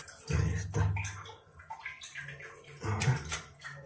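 Water running as a toilet tank refills through its fill valve, with a few low bumps about half a second, a second and three seconds in.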